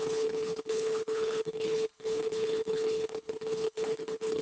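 A steady hum on one pure pitch, with a short click at the start.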